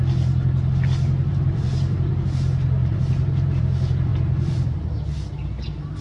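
Stiff twig broom sweeping sandy ground in repeated short swishes, over a steady low engine-like hum that weakens about five seconds in.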